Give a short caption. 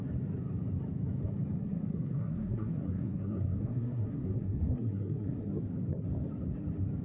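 Motorcycle riding at a steady low speed among other motorcycles: a continuous low rumble of engines and wind buffeting the microphone.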